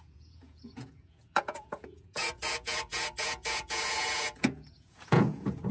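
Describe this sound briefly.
The inline-six of a 1976 Ford F-150 turned over on its starter without firing.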